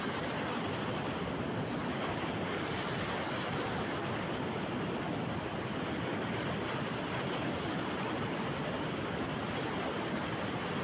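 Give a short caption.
Fast-flowing mountain river rushing over rapids: a steady, even rush of water.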